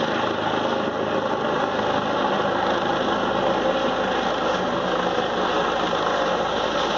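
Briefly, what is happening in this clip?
Helicopter flying low.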